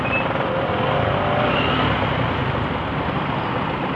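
Steady traffic noise of motorcycles and scooters idling and creeping in a packed traffic jam, a continuous mix of small engines close around the rider.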